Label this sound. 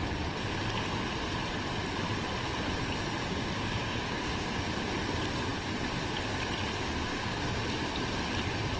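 stream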